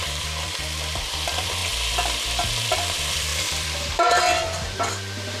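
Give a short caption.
Diced beef sizzling in very hot oil in an enameled cast-iron pot as it is browned and stirred with a spatula.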